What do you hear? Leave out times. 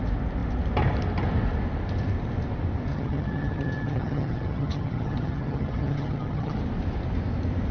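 Downtown city street ambience: a steady rumble of traffic.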